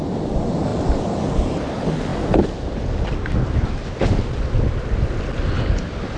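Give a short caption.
Breaking surf and foaming whitewater rushing around a longboard as it is pushed out through the shallows, with wind rumbling on the microphone.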